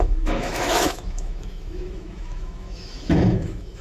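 Handling noises while turtle food pellets are dropped into the tank: a click, a short rustling rattle about half a second in, and a louder knock a little past three seconds in.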